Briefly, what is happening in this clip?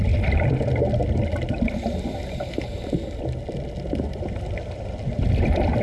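Underwater sound heard through a camera's waterproof housing.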